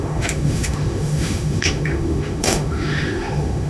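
A few light clicks of tiny kitchenware being handled, the sharpest about two and a half seconds in, over near silence.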